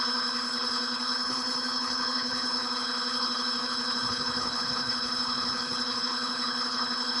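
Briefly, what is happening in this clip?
Twin motors and propellers of an RC airplane, heard from the camera on board, running loud and steady at high throttle through the takeoff and climb.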